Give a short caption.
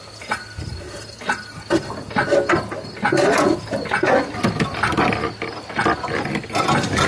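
Irregular ratcheting clicks and clanks of the hoist and its lifting chain as a Ford 302 V8 is pulled out of the engine bay.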